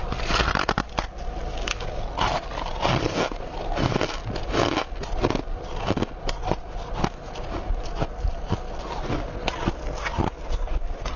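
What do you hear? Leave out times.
Freezer frost and hard ice being bitten and chewed close to the microphone: a dense run of loud, irregular crunches and cracks.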